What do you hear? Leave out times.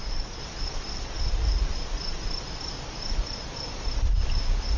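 Insects trilling steadily at a high pitch.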